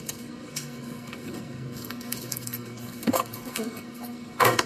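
Valve cover of a Toyota Corolla 1.8 engine being worked loose and lifted off the cylinder head: a few scattered clicks and knocks of hard parts, the loudest a sharp knock about three-quarters of the way through. A steady low hum runs underneath.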